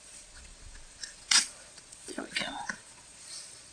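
Soft handling of paper stickers and washi tape on a planner page: light rustling and pressing, with one sharp tap or click about one and a half seconds in.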